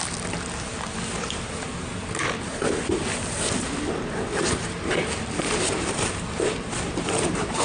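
Mouth noises of someone chewing candy: irregular wet smacks and small clicks, several a second, starting about two seconds in.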